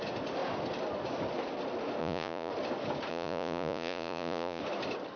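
Nelson Streetcar No. 23, an electric streetcar, running along its track, heard from inside the car: a steady rumble with irregular clicks and rattles from the wheels on the rails. It drops a little quieter just before the end.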